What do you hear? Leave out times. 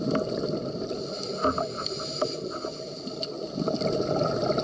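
Scuba diver's breathing through a regulator, heard from the filming diver: a high hiss on each inhale.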